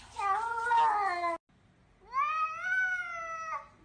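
Two long cat meows: the first drops in pitch toward its end, and after a short pause the second rises at first, then holds and stops abruptly.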